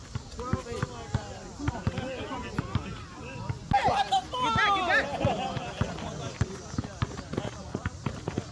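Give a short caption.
A basketball bouncing and dribbling on an outdoor asphalt court, with scattered knocks throughout, and players shouting.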